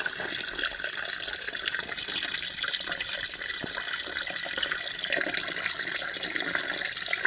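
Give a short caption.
Water running steadily from a hose onto a cast-iron drain grate and splashing down into the gully.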